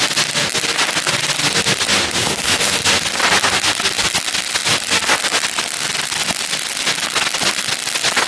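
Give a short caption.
Ground fountain firework spraying sparks.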